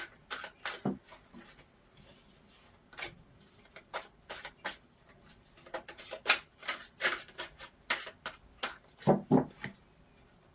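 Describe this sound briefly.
A deck of tarot cards being shuffled by hand: quick, irregular slaps and clicks of cards sliding against each other.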